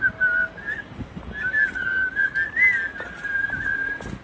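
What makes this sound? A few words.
whistling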